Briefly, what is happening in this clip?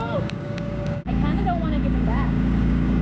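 The electric blower of an inflatable bounce house running with a steady hum. Over it come short bursts of laughing and squealing voices, and the hum shifts at several cuts.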